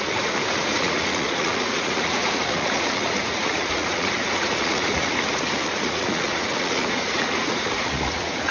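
Shallow mountain stream rushing and splashing over rocks: a steady rush of water.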